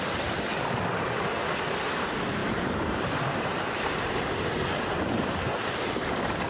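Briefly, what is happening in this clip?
Small waves washing and breaking in shallow surf, a steady rush of water, with wind on the microphone.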